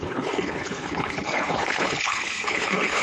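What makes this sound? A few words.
pouring water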